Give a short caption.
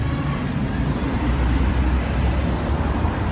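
City road traffic.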